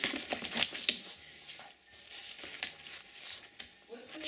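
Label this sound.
wrapping paper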